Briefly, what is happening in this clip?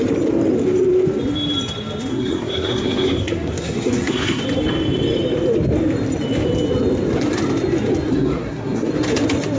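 Several domestic pigeons cooing continuously, their low, wavering coos overlapping one another.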